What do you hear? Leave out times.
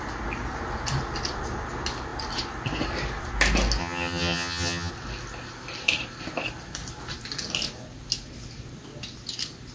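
Cardboard jigsaw puzzle pieces being pulled apart by hand and dropped onto loose piles on a table: faint scattered clicks and light rustling.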